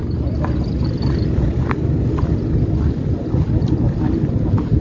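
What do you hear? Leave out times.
Wind buffeting the microphone: a heavy, unsteady low rumble, with a few faint clicks scattered through it.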